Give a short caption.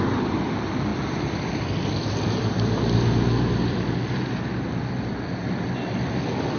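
Road traffic: cars driving past close by one after another, each swelling and fading.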